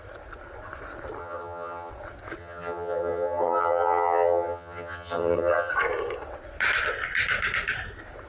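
A dog barking: a rough burst of barks about three to five seconds in, then a quick run of six or seven sharp yaps near the end.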